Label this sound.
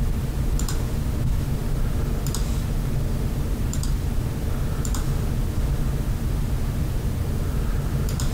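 computer mouse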